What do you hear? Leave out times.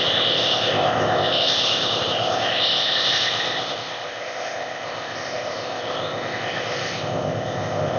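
Oliver 1950-T tractor's diesel engine working hard under load as it pulls a tandem disk harrow.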